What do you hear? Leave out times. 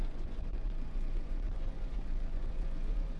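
Tractor's diesel engine running steadily as it drives along a rough, muddy forest track, heard from inside the cab, with a few short knocks and rattles as the cab bounces.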